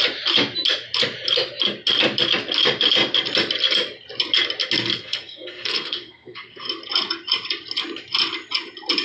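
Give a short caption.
Hold-down clamp of a Kobalt 12-inch sliding miter saw being screwed down by hand.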